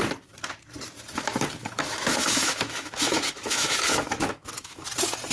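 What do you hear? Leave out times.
Cardboard toy box being opened and a toy car pulled out of its foam packaging: irregular tearing, crinkling and rubbing of the packaging, with scattered clicks and knocks.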